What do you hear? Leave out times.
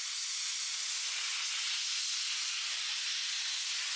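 Class C10 steam tank locomotive (No. 8, built 1930) hissing loudly as steam vents from its open cylinder drain cocks.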